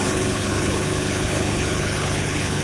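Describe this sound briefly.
Sanitization tunnel's misting pump running steadily: a constant motor drone with an even hiss of spray over it.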